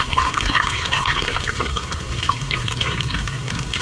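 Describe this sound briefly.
Blue lemonade being poured from a plastic bottle into a glass jar full of ice.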